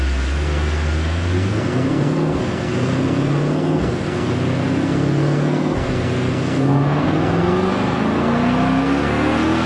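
2020 Shelby GT500's supercharged 5.2-litre V8 making a dyno pull. It starts on a deep low note, then its pitch climbs steadily as engine speed rises.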